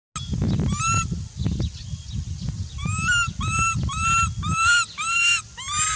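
Baby macaque giving a run of short, high, arched coo calls, one about half a second in and then six in quick succession in the second half, over a low rumble.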